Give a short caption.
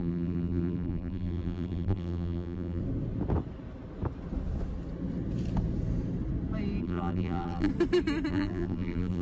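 Steady low rumble of road and engine noise inside the cabin of a moving Toyota car.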